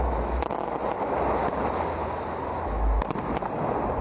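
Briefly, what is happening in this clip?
Fireworks display at close range: shells launching and bursting overhead in rapid succession, a dense, unbroken crackle packed with many sharp bangs.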